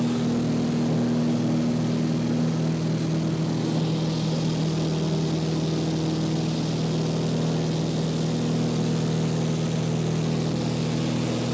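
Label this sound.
light aircraft engine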